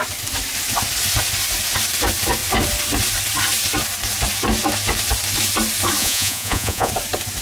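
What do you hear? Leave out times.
Onions, green peas and spices sizzling in oil in a nonstick frying pan while a wooden spatula stirs them, with frequent light clicks and scrapes of the spatula against the pan.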